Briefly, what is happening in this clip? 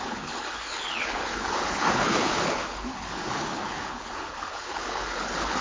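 Ocean surf.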